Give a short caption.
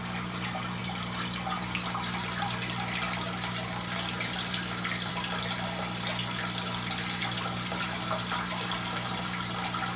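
Steady trickle of running water over a constant low electrical hum.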